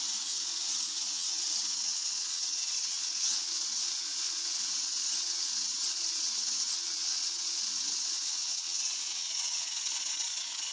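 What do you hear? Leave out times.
Traxxas Rustler's 2200kV brushless motor and drivetrain spinning freely on a stand at quarter throttle, wheels in the air: a steady high-pitched whine with a lower wavering tone underneath.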